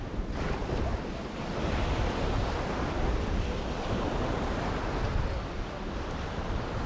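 Small waves breaking and washing up on a sandy beach, a steady surf wash, with wind buffeting the microphone.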